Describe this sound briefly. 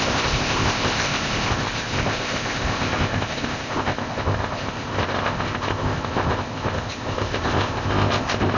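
A moving train running steadily with a dense rushing rattle.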